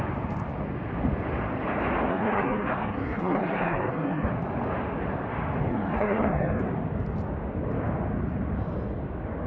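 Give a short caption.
Airbus A321's twin jet engines at takeoff thrust as the airliner lifts off and climbs away.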